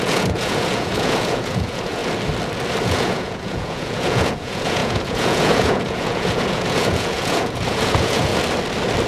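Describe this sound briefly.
Heavy thunderstorm rain, driven by a strong downdraft, pounding a car's windshield and body in a steady dense roar.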